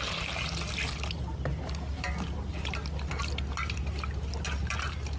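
Water poured from a plastic bowl into a stainless steel bowl of tomatoes and green onions, the pour lasting about a second and a half, then hands swishing and splashing the vegetables in the water to wash them.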